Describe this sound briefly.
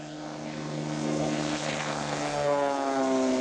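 Single-engine propeller plane taking off and passing low by: its engine and propeller grow steadily louder.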